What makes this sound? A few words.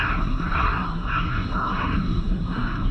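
crow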